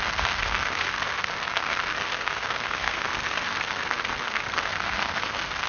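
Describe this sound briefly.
Light rain pattering on an umbrella, a steady fine hiss of drops.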